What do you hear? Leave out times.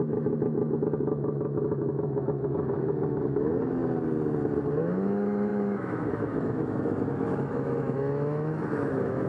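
Vintage two-stroke snowmobile engine idling.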